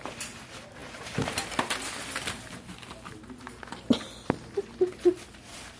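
Small dogs scuffling and playing on shredded paper and a fabric tunnel in a wire pen: rustling and patter, with two sharp knocks about four seconds in and three short high squeaks just after.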